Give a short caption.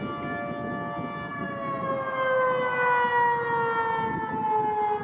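Outdoor warning siren wailing.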